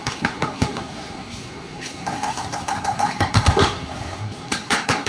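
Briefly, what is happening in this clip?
Repeated light pats and taps of a hand on a small wooden stool and on a cat's back.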